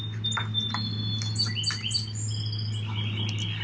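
A songbird singing a run of short, high whistled notes that step up and down in pitch, over a steady low hum, with two soft clicks in the first second.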